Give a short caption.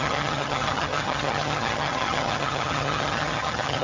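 Twin outboard engines of an Atlantic 75 lifeboat running steadily at low speed, heard close up from the stern of the boat.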